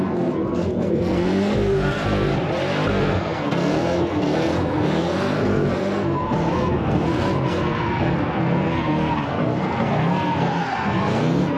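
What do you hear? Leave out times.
Car engines revving hard and tyres squealing as cars spin donuts, the engine pitch sweeping up and down over and over.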